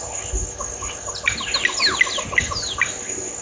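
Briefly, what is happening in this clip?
Blacksmith lapwings giving their sharp metallic "tink" alarm calls in quick runs, several times, as a nyala comes close. Behind them there is a steady high insect drone and the chirps of other birds.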